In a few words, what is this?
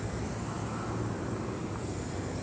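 traffic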